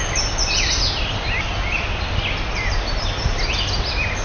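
Several songbirds singing at once, quick repeated chirping notes that sweep down in pitch and overlap one another, over a low steady background rumble.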